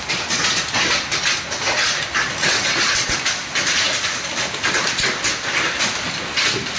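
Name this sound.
hail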